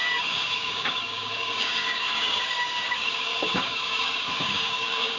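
Band sawmill running with a steady whine, its blade ripping a board of salam (Indonesian bay) hardwood as it is fed through. A short knock comes about three and a half seconds in.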